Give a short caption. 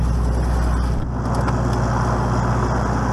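Velocity canard aircraft's pusher piston engine running steadily at taxi power, heard from inside the cockpit.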